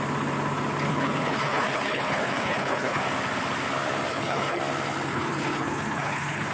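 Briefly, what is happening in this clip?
Forage chopper driven by a single-cylinder diesel engine, running steadily while corn stalks are fed through and blown out the spout. The chopping and blowing rush swells and eases several times over the steady engine hum.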